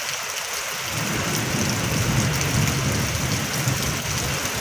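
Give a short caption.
Heavy rain falling steadily on fields and trees.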